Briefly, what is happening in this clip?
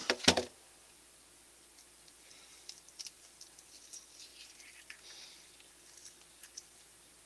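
Kitchen handling sounds: a plastic food tray scraped and rustled as it is lifted off a cutting board.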